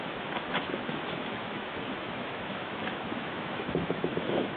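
Brown bear foraging on the forest floor: a cluster of short crackles and knocks near the end, over a steady hiss.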